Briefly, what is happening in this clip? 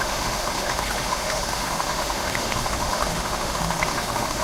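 Hot oil in an electric deep fryer sizzling and bubbling around a frying spring roll: a steady crackling hiss of many tiny pops.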